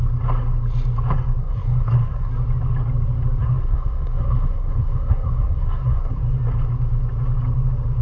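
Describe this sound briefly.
Mariner 20 hp outboard motor running steadily while the small cruiser is under way, a loud, even, low drone heard from aboard.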